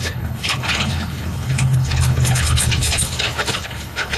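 Ratchet and deep-well socket clicking, with metal clinks, as the half-inch nuts come off a motorcycle's rear exhaust header flange. The clicks are short and irregular, over a steady low hum.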